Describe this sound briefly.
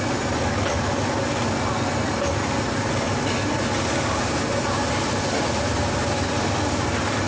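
A long utensil knocking and scraping against a large stainless-steel stockpot as the pot is stirred, giving a few sharp clanks scattered over a steady background hum.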